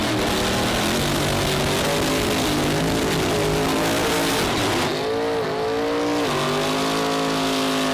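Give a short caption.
Supercharged drag car engine idling with a couple of short rev blips.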